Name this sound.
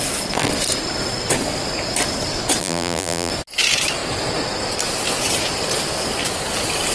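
hoe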